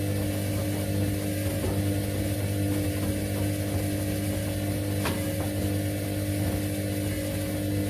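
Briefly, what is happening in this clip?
Candy CS1292D3 front-loading washing machine in its main wash: the belt-driven drum turns steadily, the motor humming as the laundry tumbles in the wash water.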